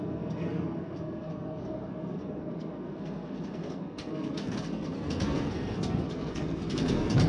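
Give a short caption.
Inside a moving bus: steady engine hum and road noise.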